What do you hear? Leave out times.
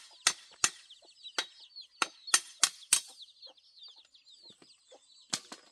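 Machete blade chopping bamboo.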